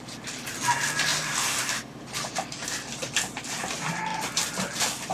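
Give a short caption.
Layers of packing tape and plastic wrapping on a cardboard box being cut and picked at with a pocket knife: irregular crinkling, scratching and tearing with scattered sharp clicks.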